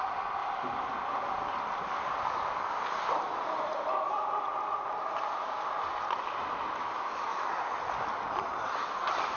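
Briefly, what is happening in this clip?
Ice hockey play heard from up close on the ice: a steady scraping noise of skate blades on ice, broken by scattered sharp clacks of sticks and puck, with players' voices in the background.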